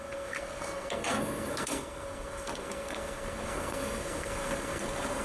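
Steel clamps and tools clinking and knocking against a sheet-metal door panel as they are handled, with a louder knock near the end, over a steady machine hum.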